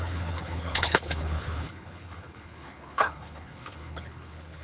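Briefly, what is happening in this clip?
Hand hammer striking the steel brake parts of a heavy truck's rear wheel hub: about ten sharp knocks at irregular intervals.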